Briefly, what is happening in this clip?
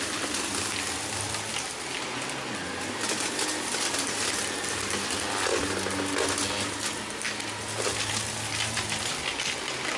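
Shark upright vacuum cleaner running on a shag rug, with small bits of debris rattling and clicking as they are sucked up through the nozzle. The clicks come in irregular flurries over the steady motor noise.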